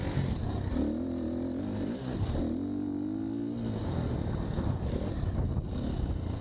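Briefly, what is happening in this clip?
KTM 350 XC-F dirt bike's single-cylinder four-stroke engine running under way on a trail, its pitch rising and falling repeatedly as the throttle is worked.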